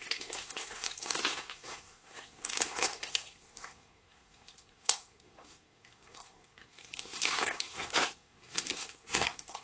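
Homemade black slime made with glue, shaving foam and shoe cream, squeezed and stretched by hand, giving irregular bursts of wet squelching and crackling as trapped air bubbles pop, with one sharp pop about five seconds in. Near the end there is a soft thud as the slime drops onto the table.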